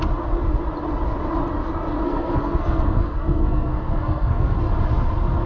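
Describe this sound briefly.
Electric bike motor running with a steady multi-tone whine that drifts slowly in pitch, under heavy wind rumble on the microphone while riding.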